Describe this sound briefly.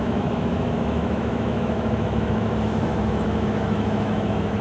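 Scania 164L's V8 diesel engine running under way, heard inside the cab as a steady low drone.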